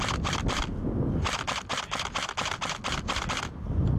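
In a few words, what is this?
airsoft gun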